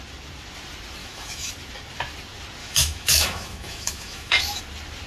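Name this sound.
hammer on anvil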